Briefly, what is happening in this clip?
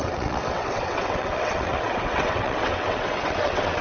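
Small crawler bulldozer's diesel engine running steadily as it pushes a pile of dirt and rock, with a dense clatter throughout.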